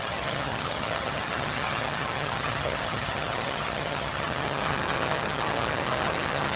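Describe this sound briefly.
Rain falling in a forest.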